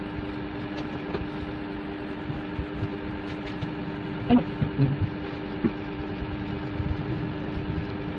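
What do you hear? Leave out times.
Steady machine hum with several held tones.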